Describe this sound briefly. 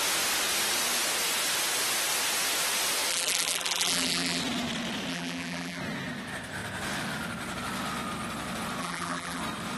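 Twin-turbocharged 427 cubic-inch V8 running at full throttle on a chassis dyno through open race pipes, cutting in suddenly and very loud.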